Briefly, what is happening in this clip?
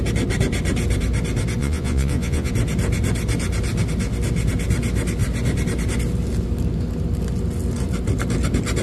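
Rusty steel knife blade being scrubbed by hand with an abrasive to take off rust: a steady fine scratching.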